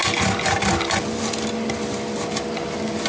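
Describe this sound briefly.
Cheddar cheese being grated on a stainless steel box grater.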